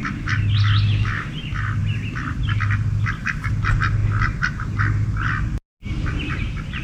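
Duck calling in a rapid run of short, harsh calls, several a second, with brief pauses.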